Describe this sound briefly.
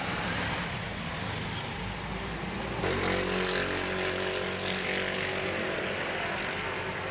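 Street traffic: a vehicle engine running steadily nearby.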